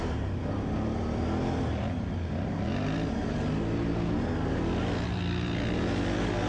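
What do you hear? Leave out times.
Utility ATV engine revving hard under race throttle.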